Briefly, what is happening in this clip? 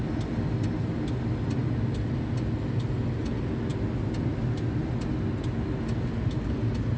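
Liebherr 1090-4 mobile crane driving at highway speed: its engine runs in a steady, unchanging low drone, mixed with road and tyre noise.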